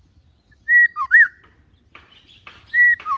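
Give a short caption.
White-rumped shama calling.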